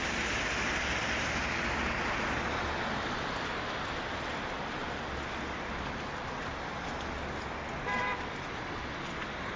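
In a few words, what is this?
car traffic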